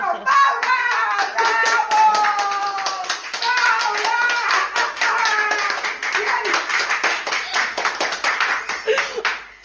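Hands clapping in a steady rhythm while a woman's and a girl's voices sing along in long held notes.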